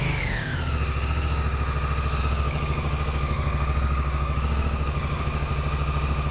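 Honda Africa Twin CRF1000L's parallel-twin engine running on its center stand, warming up the engine and chain. About half a second in, the revs fall and settle into a steady idle, with a steady whine over the low engine hum.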